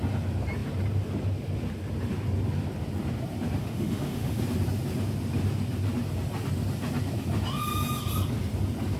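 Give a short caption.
Steam tank engine and its carriages running along the line, heard from an open carriage: a steady rumble of wheels on the rails.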